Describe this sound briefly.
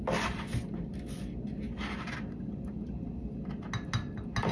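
Light clicks, knocks and scrapes of a plastic paint palette and a brush being handled.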